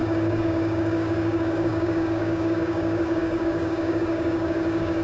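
Weiler Matador metal lathe running steadily with its spindle turning and carriage on slow power feed, taking a very light cut: an even mechanical hum with one strong steady tone.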